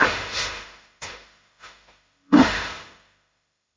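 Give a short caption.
Wooden spatula scraping and knocking against a nonstick wok while stirring chopped tomatoes in a sticky soy sauce.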